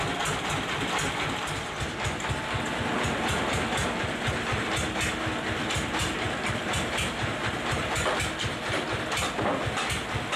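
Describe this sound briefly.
Sawmill's engine running steadily with a rapid low chugging, and scattered sharp clicks and knocks over it.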